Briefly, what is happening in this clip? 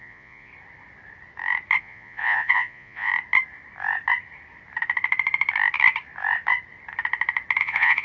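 Frogs croaking.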